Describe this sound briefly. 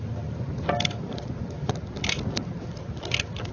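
Ratchet wrench with a 24 mm socket on the plastic bolt head of a hydrostatic transaxle filter, giving several sharp metallic clicks at uneven intervals. The filter is being snugged to a low torque so that its gasket seats.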